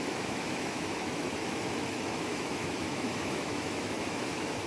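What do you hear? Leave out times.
Shallow river rushing over rocks: a steady rush of flowing water.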